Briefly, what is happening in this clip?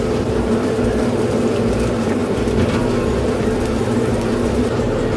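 Steady hum and rush of a working commercial kitchen, with a few steady low machine tones that do not change.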